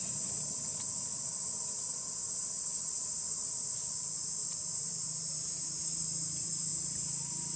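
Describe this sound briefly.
Insects droning, a steady high buzz throughout.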